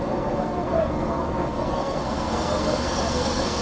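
A 485-series electric train standing at a platform, its onboard equipment running with a steady hum and hiss under the chatter of onlookers. About halfway through, a faint high whine joins in.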